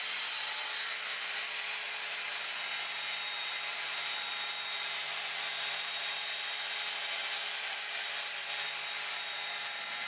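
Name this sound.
rotary polisher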